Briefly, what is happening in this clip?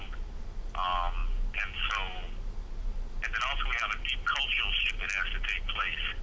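A person talking with thin, phone-like sound, over a steady low hum.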